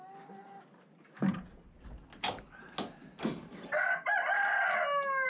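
Rooster crowing in the last two seconds, one long call whose pitch falls away at the end, with chickens clucking faintly. Before it there are a few sharp knocks, the loudest about a second in.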